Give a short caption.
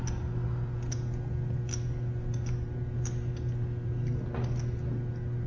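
Clay poker chips clicking together in short, irregular clicks as a player fiddles with his chip stacks, faint over a steady low hum.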